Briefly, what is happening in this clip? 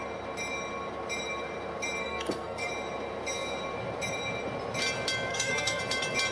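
Pennsylvania Railroad GP9 diesel locomotive approaching with its EMD 567 engine running, growing louder.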